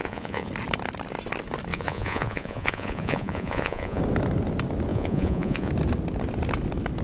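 Wind buffeting the microphone of a camera moving along the ice, a heavy low rumble that gets stronger about halfway through, with many short sharp clicks and scrapes from speed-skate blades on natural ice.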